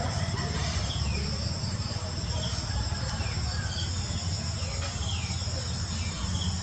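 Steady high-pitched trilling of insects, with short chirps every second or so and a low rumble underneath.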